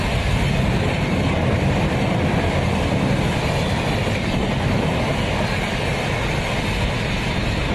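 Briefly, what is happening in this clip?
An Indian Railways express's LHB passenger coaches passing close at high speed.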